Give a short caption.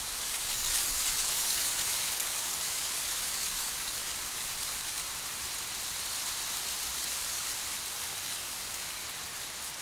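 Wind rustling the dry leaves and stalks of a mature corn field: a steady, crisp, rain-like hiss that swells in gusts several times.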